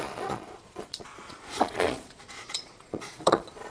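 Metal clinks and knocks, about seven spread over four seconds, as a steel machinist vise and tools are handled and set on a wooden bench.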